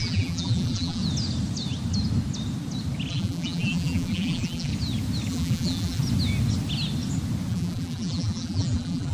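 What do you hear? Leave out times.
Small songbirds chirping and twittering in quick clusters of short high notes throughout, over a steady low rumble of wind.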